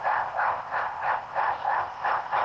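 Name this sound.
model steam locomotive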